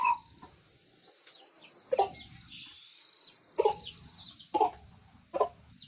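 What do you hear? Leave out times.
A flock of backyard hens clucking in short, scattered calls.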